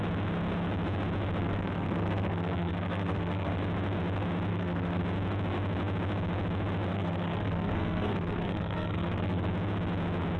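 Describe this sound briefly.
Multirotor's brushless motors and propellers humming steadily in flight, heard through the onboard camera's microphone over a band-limited analog video link and heavily mixed with hiss.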